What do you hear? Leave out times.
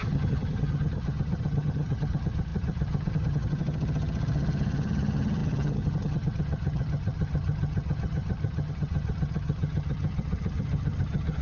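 Suzuki Marauder V-twin motorcycle engine being started after carburettor adjustments.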